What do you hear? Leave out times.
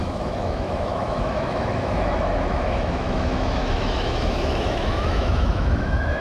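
Fire engine sirens passing.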